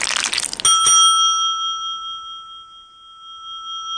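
A short crackling crunch, then a single bright bell-like ding that rings on and slowly fades.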